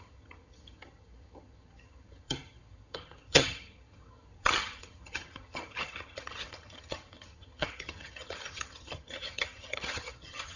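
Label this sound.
scissors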